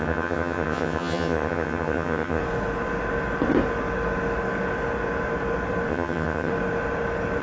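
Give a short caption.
A steady hum with several held tones runs throughout.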